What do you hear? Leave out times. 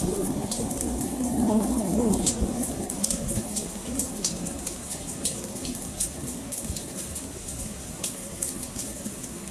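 Steady rain falling on pavement with many small drips, and a long roll of thunder.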